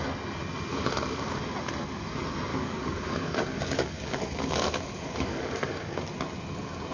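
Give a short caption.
Henry cordless cylinder vacuum cleaner running steadily with a crevice tool on carpet. Frequent sharp clicks and rattles come from foil confetti being sucked up through the tool and hose.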